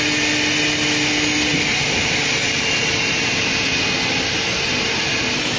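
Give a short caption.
Wood door CNC machining line running, with a steady mix of motor hum, high whine and dust-extraction rush.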